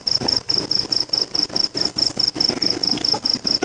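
A cricket chirping steadily in the background, about four chirps a second, under faint crackle from the recorded phone line.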